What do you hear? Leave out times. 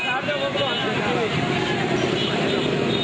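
Busy street traffic of motorcycles and cars moving slowly in a crowd, with vehicle horns tooting several times and loud voices shouting throughout.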